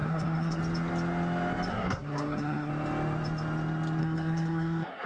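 Renault Clio Rally5's turbocharged three-cylinder engine running hard at high, steady revs, heard from inside the cabin, with a brief break about two seconds in. The engine note drops away abruptly near the end as the throttle is lifted.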